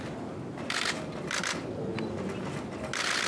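Press photographers' camera shutters firing in rapid bursts of clicks, three bursts with the longest near the end, over a low room murmur.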